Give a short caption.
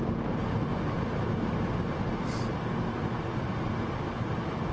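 Steady engine and road noise heard from inside a car's cabin as it drives along a snow-covered road in a blizzard, with a few faint ticks.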